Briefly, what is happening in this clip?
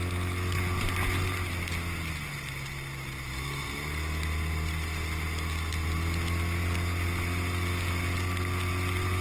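Small outboard motor running steadily as it pushes an inflatable dinghy across the water.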